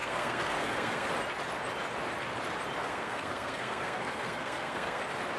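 Steady, dense clatter of several card-controlled straw-mat looms running together, a fast mesh of mechanical clacks with no break.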